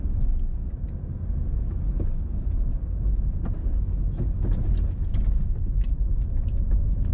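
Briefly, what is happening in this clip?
Car driving on city roads: a steady low engine and road rumble.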